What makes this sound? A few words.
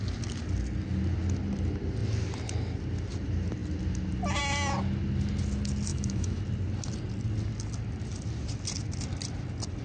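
cat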